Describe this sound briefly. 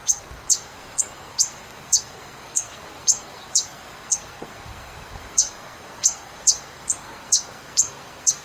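White-vented violetear hummingbird singing from a perch.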